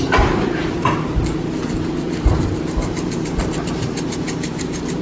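Glass shaker of crushed red pepper flakes shaken over a pizza: a run of faint, quick rattling ticks, about five a second, starting about a second in and stopping near the end. A low steady hum runs underneath.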